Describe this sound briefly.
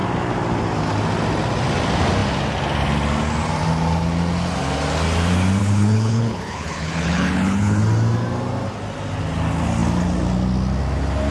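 A procession of cars, classic cars among them, driving past one after another, their engines pulling away.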